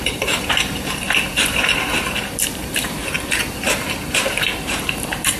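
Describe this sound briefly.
Close-miked chewing of a mouthful of salmon burger, with many small mouth clicks and smacks scattered irregularly throughout.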